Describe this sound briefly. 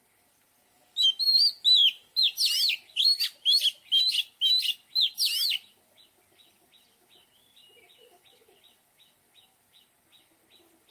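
Oriental magpie-robin singing.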